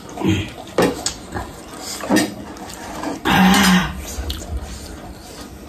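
Mouth and breath sounds of people eating spicy food and sipping drinks from glass mugs: a few short sounds, then a loud breathy exclamation a little past the middle.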